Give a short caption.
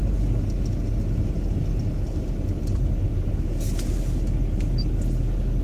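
A car running along a wet road, heard from inside the car: a steady low engine and road rumble with tyre hiss and a few brief swishes.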